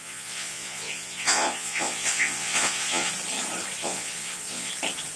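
Crushed garlic, curry leaves and mustard seeds sizzling in hot oil in a metal kadhai while the spices are tempered, with a steel ladle stirring and clicking against the pan at irregular intervals.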